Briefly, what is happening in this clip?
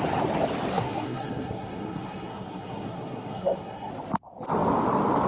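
Whitewater river rapids rushing steadily around a kayak.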